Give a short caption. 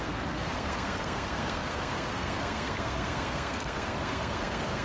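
Steady rain falling on lake water and rock, an even hiss with a few faint ticks.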